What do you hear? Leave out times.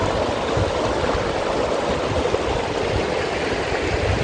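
Mountain river running fast over rocks and small rapids: a steady rush of water.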